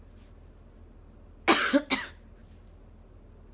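A young woman coughing twice in quick succession, about one and a half seconds in.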